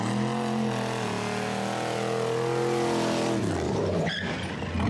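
Turbocharged 4.8-litre LS V8 of a Chevy 1500 pickup revved up and held at high revs while the rear tyres spin in a burnout. The revs fall about four seconds in, with a short burst of noise, then the engine picks up again.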